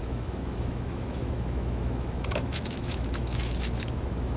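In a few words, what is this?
plastic container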